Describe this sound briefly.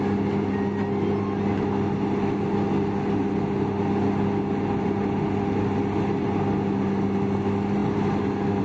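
Heavy diesel road-building machinery running at a constant speed: a loud, even engine hum.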